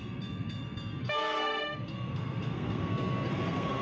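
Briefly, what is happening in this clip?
GE Cv40-9i diesel-electric locomotives approaching with a container freight train. A steady high whine slowly grows louder.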